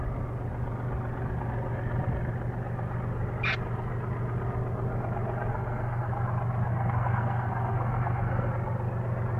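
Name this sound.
engine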